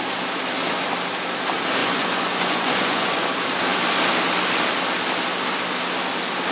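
Steady road noise inside a motorhome cab driving slowly on a wet road: a hiss of tyres and rain over a faint low engine hum.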